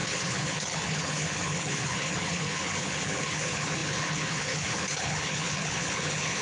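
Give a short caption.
Onion masala and macaroni sizzling steadily in a hot kadai.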